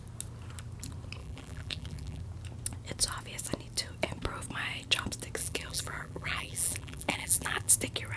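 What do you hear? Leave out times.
Close-miked chewing of General Tso's chicken and white rice.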